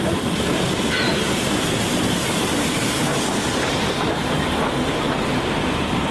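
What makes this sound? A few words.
steam train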